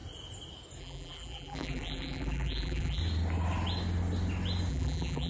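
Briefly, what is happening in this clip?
Wild birds chirping in forest trees: many short, repeated, falling calls over a steady high-pitched whine.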